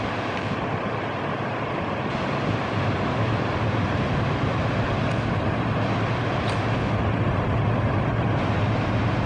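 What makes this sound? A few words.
diesel locomotive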